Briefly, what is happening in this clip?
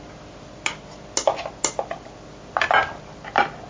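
A spoon knocking and scraping against the nonstick metal inner pot of a mini rice cooker as cooked brown rice is scooped out.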